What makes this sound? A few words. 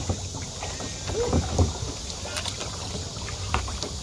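kayak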